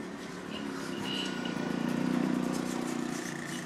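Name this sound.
handsaw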